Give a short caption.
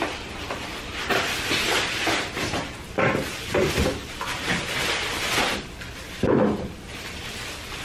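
Waffle-maker cardboard box and its plastic packaging being handled and opened: irregular knocks and scrapes of cardboard.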